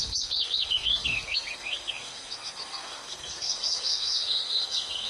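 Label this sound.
bird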